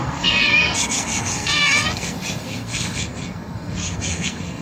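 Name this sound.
cat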